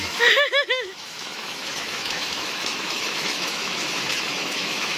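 Steady rain falling, an even hiss. Near the start there is a brief call of four short notes, each rising and falling in pitch.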